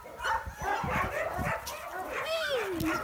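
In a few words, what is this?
dog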